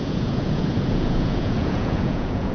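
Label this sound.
wind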